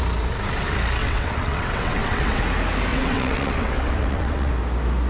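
A truck driving past close by: a steady low engine rumble, with the noise of its passing swelling about halfway through and then easing off.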